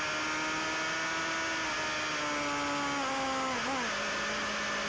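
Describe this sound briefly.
Sport motorcycle's inline-four engine heard on board at track speed, with steady wind rush.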